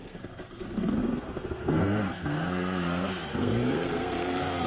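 Enduro motorcycle engine revving up and down under throttle as the bike climbs a steep slope, getting louder about two seconds in as it comes close.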